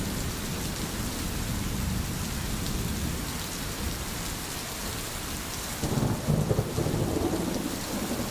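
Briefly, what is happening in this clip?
Thunder rumbling almost without pause in a thunderstorm, swelling in several louder surges, over the steady hiss of falling rain.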